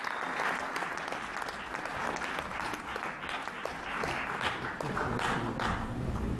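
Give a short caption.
Theatre audience applauding.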